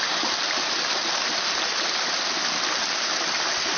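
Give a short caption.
Small spring-fed waterfall: water splashing steadily from a mossy rock face into a shallow pool.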